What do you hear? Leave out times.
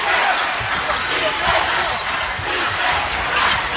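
Steady arena crowd noise with a basketball being dribbled on a hardwood court, the bounces faint under the crowd.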